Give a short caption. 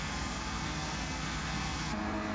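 Heavy diesel machinery running steadily with a low hum.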